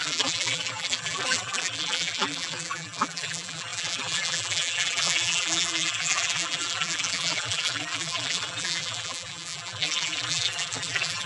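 A flock of ducks dabbling and slurping in a basin of watery feed: continuous wet splashing and crackling from many bills, with a few short quacks and a louder burst of splashing near the end.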